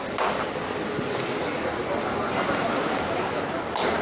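Steady city street background noise, with a sharp click about half a second in and another near the end.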